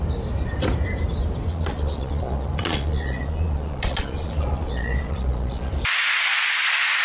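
Outdoor background noise: a steady low rumble with a few sharp clicks and short faint chirps. About six seconds in it cuts abruptly to a steady hiss.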